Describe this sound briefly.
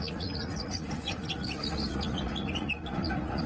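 Hitachi ZX130-5N crawler excavator travelling on its steel tracks: the diesel engine runs steadily under a rapid, irregular squeaking and clinking from the tracks.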